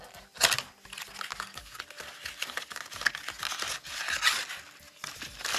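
Packaging of a trading-card blaster box being opened and handled: cardboard and pack wrappers crinkling and tearing, with a sharp rip about half a second in.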